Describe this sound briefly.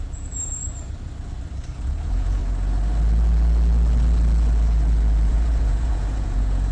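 Motor vehicle's engine and road noise heard from inside the cabin while driving.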